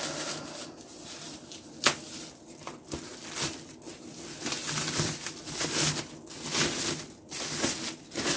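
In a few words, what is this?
packaging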